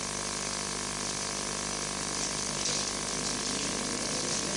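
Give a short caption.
A grill running under milkfish in a wire basket: a steady rushing hiss with a constant hum, with a few faint crackles of the fish cooking over it.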